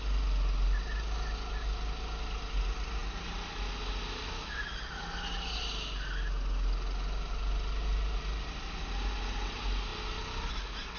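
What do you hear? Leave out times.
Go-kart engine heard on board, its pitch rising and falling as the kart speeds up and slows through the corners, over a heavy low rumble.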